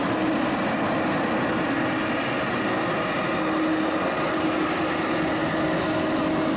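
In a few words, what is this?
jet engine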